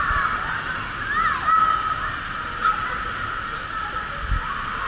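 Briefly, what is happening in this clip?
Waterpark pool ambience: many distant children's voices and squeals blending together over steady splashing water.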